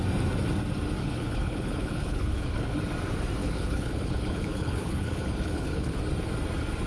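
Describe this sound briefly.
Batter-coated tofu deep-frying in a huge wok of oil, sizzling and bubbling steadily over a continuous low rumble of road traffic and engines.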